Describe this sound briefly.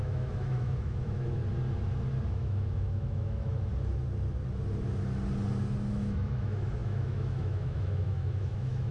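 BMW 325 E36 straight-six engine running hard at track speed, heard from inside the cabin together with road and tyre noise.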